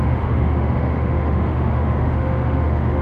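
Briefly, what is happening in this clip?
Steady road and engine rumble of a vehicle driving at highway speed, heard from inside the cabin.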